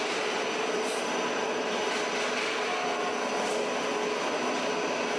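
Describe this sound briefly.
Glazed tile roll forming machine running, its forming rollers and gear drive shaping red coated steel sheet into a glazed tile profile: a loud, steady mechanical whir with a thin high tone above it.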